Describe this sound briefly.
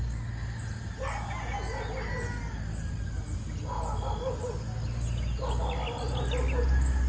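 Birds chirping at dawn.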